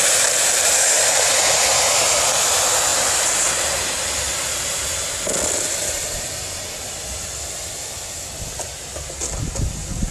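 Live-steam model Schools Class locomotive hissing steadily with escaping steam as it runs past, the hiss fading as it moves away. Near the end, the freight wagons' wheels rumble and knock over the rail joints.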